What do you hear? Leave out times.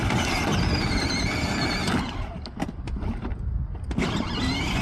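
Power Wheels Barbie Jeep Wrangler ride-on toy driving over concrete and asphalt: its hard plastic wheels rumble and rattle with scattered knocks, under a thin whine from its small electric drive motors.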